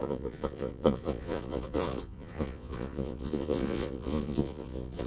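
Cardboard box being handled while short copper tubes are pushed through holes in its sides: a string of small irregular scrapes, rustles and clicks of cardboard and metal tubing.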